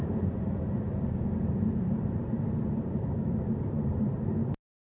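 Steady low rumble of a 2023 Ferrari 296 GTB heard from inside the cabin as it slows from high speed, engine, tyre and wind noise together with no rise in pitch. The sound cuts off abruptly near the end.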